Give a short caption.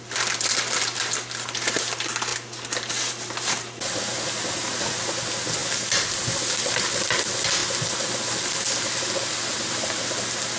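Clicking and rattling of dry fettuccine being dropped into a steel pot of water.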